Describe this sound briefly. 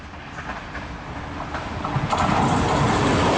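Double-deck passenger train passing close by, wheels running over the rails with a clickety-clack of joints.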